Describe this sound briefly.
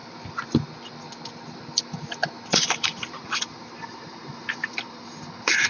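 Clear plastic card holder being handled and opened.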